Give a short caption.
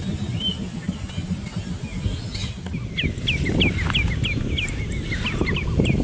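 Birds chirping faintly over a steady low rumble.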